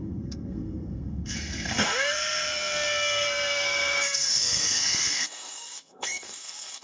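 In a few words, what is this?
cut-off tool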